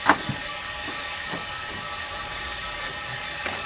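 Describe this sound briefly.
Steady hiss and hum of the vacuum pulling the air out of the deflated packer through its push hose, with a few sharp knocks as the packer is slid out of the pipe.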